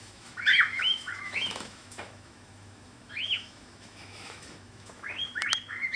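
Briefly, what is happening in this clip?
Cockatiel chirping in short bursts of three or four quick, high notes.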